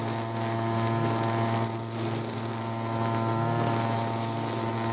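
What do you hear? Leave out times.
Two-stroke brush cutter running at high throttle, its nylon-line trimmer head whipping through grass.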